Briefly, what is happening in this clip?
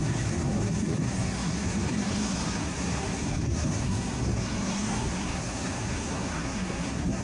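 Twin Caterpillar 16-cylinder turbocharged diesels of a Damen ASD 2411 harbour tug running as the tug manoeuvres close by, with a steady low hum, under wind noise on the microphone.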